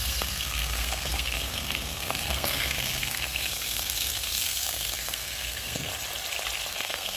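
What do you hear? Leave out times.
Hot oil sizzling in a small pot as pieces of bird meat fry.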